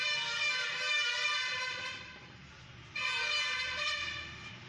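A vehicle horn sounding twice: a long, steady honk of about two seconds, then a shorter one about three seconds in.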